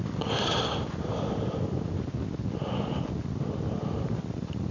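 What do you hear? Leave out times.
Steady low hiss and rumble picked up by a clip-on microphone.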